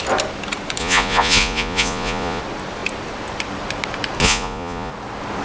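A 1911 pistol handled with a few light metallic clicks, then fired once about four seconds in: a single sharp gunshot.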